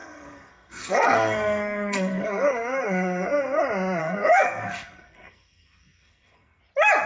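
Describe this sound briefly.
Borzoi growling and snarling over its food puzzle feeder at the other borzoi, a long wavering growl that rises in pitch.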